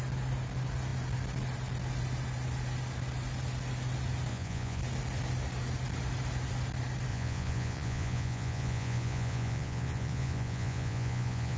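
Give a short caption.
Steady engine drone and tyre noise on wet asphalt, heard inside a moving car's cabin.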